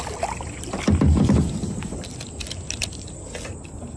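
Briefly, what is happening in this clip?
Kayak paddle strokes through the water.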